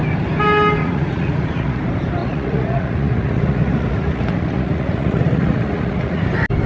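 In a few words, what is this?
vehicle horn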